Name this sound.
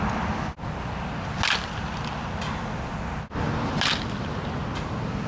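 baseball bat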